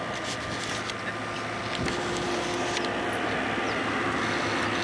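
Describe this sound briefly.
Jet aircraft taxiing close past, its engines running with a steady whine made of several held tones.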